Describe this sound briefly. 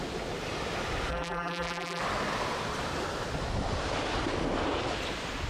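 Small waves washing up on a sandy shore, with wind buffeting the microphone.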